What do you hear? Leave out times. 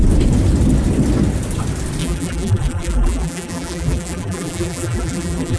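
Heavy rain falling steadily, a dense patter of drops.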